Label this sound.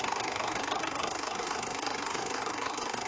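diesel engine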